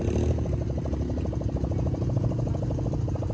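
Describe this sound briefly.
Motor-vehicle engine idling steadily, with an even, fast pulsing.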